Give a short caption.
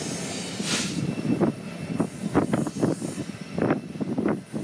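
Double-stack freight train passing close on steel rails.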